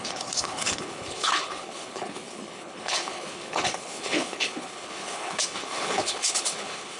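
Camera handling noise: scattered short clicks, knocks and rubbing as the camera is handled.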